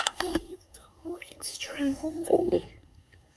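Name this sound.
clicking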